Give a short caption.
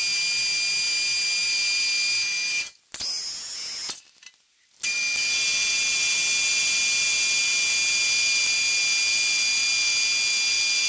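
Jet JMD-18 mill-drill with a 3/8-inch end mill taking a finish cut in 4140 steel: a steady high-pitched whine from the spindle and cutter with a hiss of cutting.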